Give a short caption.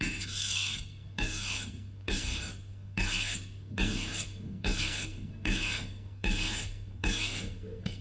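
Kitchen knife being sharpened on the 2000-grit side of a wet 2000/5000 combination whetstone, the blade rasping across the stone.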